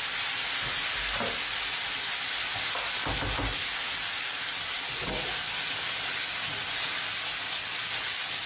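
Green gnocchi with vegetables and guanciale sizzling in a frying pan as the pan is tossed and stirred with a wooden spoon. A steady hiss runs under a few knocks of pan and spoon, with a quick run of three about three and a half seconds in and the loudest knock near the end.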